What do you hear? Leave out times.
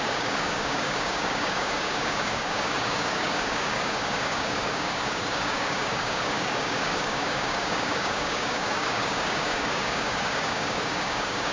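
Steady rain sound, an even, unbroken hiss of falling rain with no separate drops or thunder standing out.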